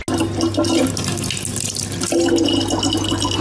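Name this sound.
water tap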